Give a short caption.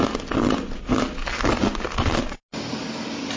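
Ice crunching close to the microphone.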